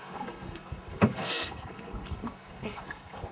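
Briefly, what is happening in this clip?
Small boat drifting at sea with its engine off because it has run out of fuel: scattered knocks and water noise against the hull.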